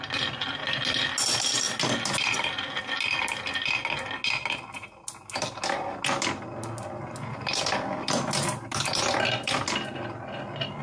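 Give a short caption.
Marbles rolling and clattering through a wooden marble run, with many quick clicks and knocks as they circle a wooden funnel dish, drop through holes and hit the wooden track pieces.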